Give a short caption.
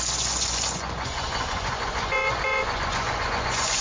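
Street-sweeper truck sounds: a steady low engine rumble under a loud high hiss of sweeping brushes and suction.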